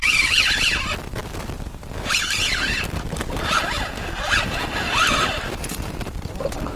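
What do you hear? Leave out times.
Spinning reel's drag buzzing in repeated bursts as a hooked fish pulls line off against a hard-bent rod.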